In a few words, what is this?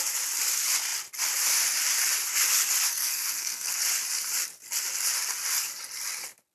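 tissue paper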